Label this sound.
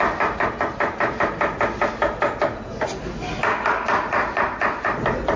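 knife chopping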